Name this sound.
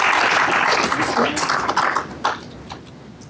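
applause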